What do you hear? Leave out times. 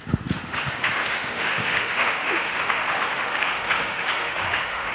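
Audience applauding.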